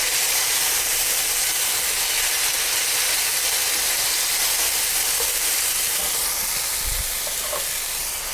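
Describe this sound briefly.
Blended tomato mix frying in hot palm oil in an enamelled cast-iron pan, stirred with a wooden spoon.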